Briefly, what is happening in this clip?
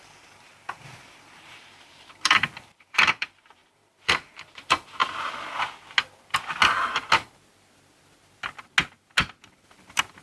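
Hard plastic LEGO Technic parts clicking and snapping as they are pushed onto pins and axles: sharp clicks, single and in short clusters, with silent gaps between.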